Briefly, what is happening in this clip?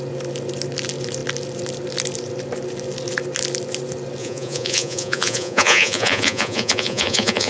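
Slime being stretched, squished and pulled apart by hand while lotion is kneaded into it, giving sticky clicks and small crackling pops.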